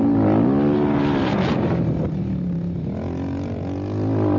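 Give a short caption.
Suzuki LTR 450 quad's single-cylinder four-stroke engine under way, its revs rising and falling on and off the throttle.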